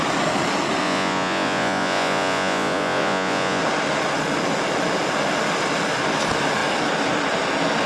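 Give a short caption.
Handheld gas torch burning with a steady hiss, its flame heating a corroded, seized pedal-cluster shaft to free it.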